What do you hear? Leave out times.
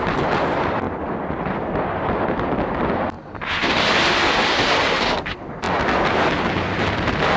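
Wind rushing and buffeting over the microphone of a camera on a moving motorcycle, with the bike's running engine and road noise underneath. The sound changes abruptly several times.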